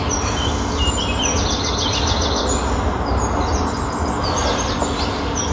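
Small birds chirping and trilling in short repeated phrases, over a steady low hum.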